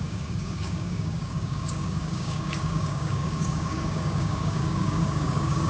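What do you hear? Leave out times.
A motor vehicle's engine running, growing steadily louder.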